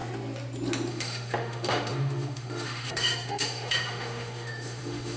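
Metal spoons and forks clinking and scraping against a stone pot and small bowls, with a cluster of sharp clinks between about a half and three and a half seconds in.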